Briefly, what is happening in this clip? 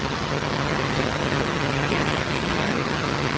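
Ocean surf washing in as a steady rush, with wind buffeting the microphone.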